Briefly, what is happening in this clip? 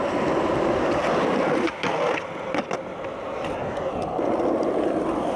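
Skateboard wheels rolling steadily over rough pavement, with a scattering of sharp clacks from the board.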